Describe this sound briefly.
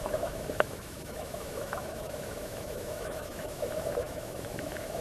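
Muffled underwater sound heard through an action camera's waterproof housing: a steady faint hum with scattered knocks and clicks.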